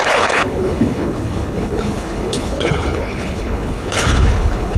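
Badminton rally in an indoor arena: sharp racket strikes on the shuttlecock a second or so apart, with short shoe squeaks on the court floor and a steady crowd murmur. A loud burst of crowd noise at the start cuts off after about half a second.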